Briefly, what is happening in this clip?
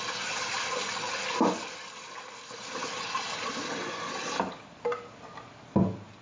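Kitchen tap running into a rice-cooker pot as glutinous rice is rinsed.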